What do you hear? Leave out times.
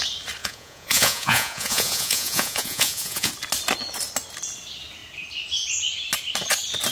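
Dry bamboo leaves crackling and a sack rustling as a person shifts and handles things on the forest floor.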